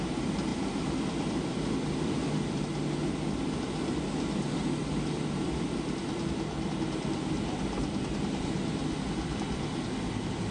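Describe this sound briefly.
Boeing 737-800's CFM56-7B jet engines running at idle as the airliner taxis after landing, heard from inside the cabin: steady engine noise with a low hum.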